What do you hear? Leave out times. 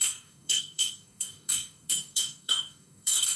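A metal spoon clinking and scraping against a small ceramic ramekin while the last of a soy sauce, vinegar and oyster sauce mix is scraped out into the pan.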